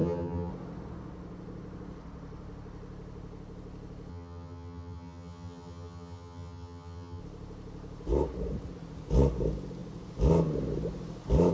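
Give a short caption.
BMW M135i's turbocharged four-cylinder engine revved through its exhaust while stationary: three quick throttle blips.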